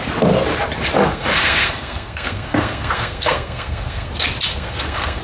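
Fabric scissors snipping through a white bed sheet, a few faint separate cuts, with the sheet rustling as it is smoothed and handled; the hemmed side edge of the sheet is being trimmed off.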